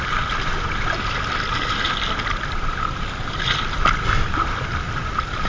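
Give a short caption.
A kayak paddled down a river: steady rush and splash of water around the hull and paddle blades.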